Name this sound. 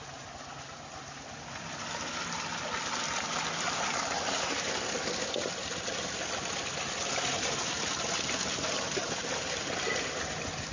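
gushing water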